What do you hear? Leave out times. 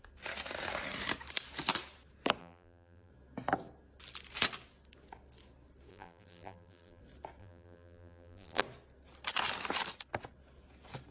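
Food being cut on a cutting board: irregular sharp knife knocks and taps.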